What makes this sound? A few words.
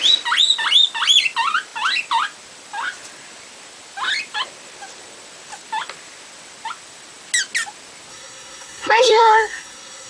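guinea pig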